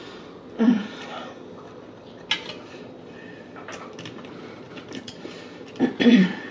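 Close-miked eating of fried chicken: chewing and mouth sounds, a sharp click a little under two and a half seconds in, and a fork knocking and scraping in a side cup near the end.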